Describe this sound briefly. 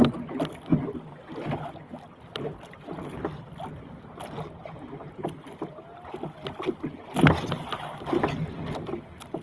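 Wind buffeting the microphone and choppy water slapping against a small outrigger fishing boat. It comes in uneven surges, with a few sharp knocks.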